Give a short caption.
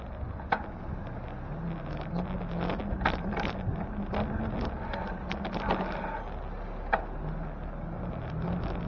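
Street noise while riding a bicycle: a steady low rumble with scattered sharp clicks and knocks.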